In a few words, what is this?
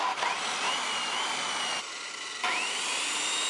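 circular saw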